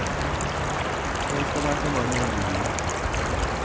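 Clear, shallow river water flowing over a stony bed: a steady babbling rush of moving water.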